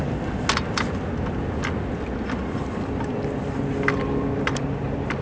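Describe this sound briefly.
Union Pacific freight train cars rolling past: a steady rumble with a few scattered sharp clicks from the wheels and cars.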